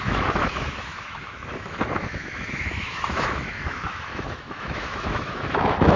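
Gusty thunderstorm wind buffeting a phone's microphone, a rough rumbling rush that rises and falls and gets louder near the end.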